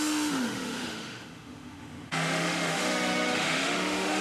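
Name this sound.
tractor engine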